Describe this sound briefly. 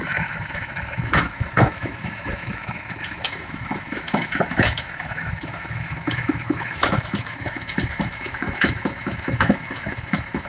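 Electric stand mixer running with a steady whir, its beaters whipping a cream cheese and whipped topping mixture in a stainless steel bowl. Sharp clicks and knocks are scattered through it.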